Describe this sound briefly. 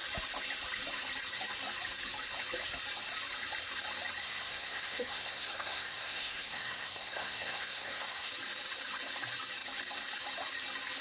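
Tap running steadily into shallow water in a stainless steel sink, with the occasional small splash.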